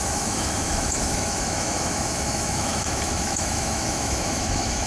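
Steady high-pitched drone of insects in a summer field, over a low wind rumble on the microphone. A few brief high chirps come about a second in and again around three seconds in.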